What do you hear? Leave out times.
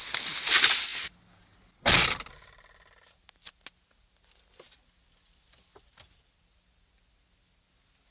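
Rustling handling noise against the microphone.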